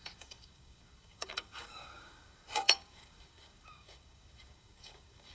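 Small metallic clicks and taps of a spark-plug spanner being turned on the spark plug of a Briggs & Stratton 148cc lawnmower engine as the plug is undone, with one sharper click about two and a half seconds in.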